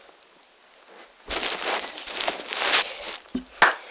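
Rustling handling noise for about two seconds, starting about one and a half seconds in, then one sharp click near the end.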